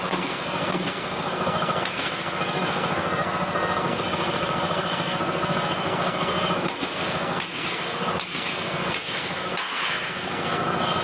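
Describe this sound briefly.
Acctek AKG4040 mini CNC router's spindle cutting a wooden block, a steady whine broken by repeated sharp cracks as the bit bites.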